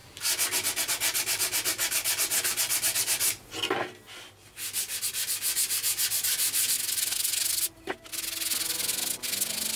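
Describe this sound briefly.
Electric random orbital sander running on a wooden block with a steady whine.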